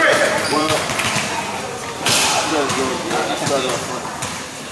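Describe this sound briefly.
Indistinct chatter of several voices in a gymnasium, with a basketball bouncing on the hardwood floor at the free-throw line.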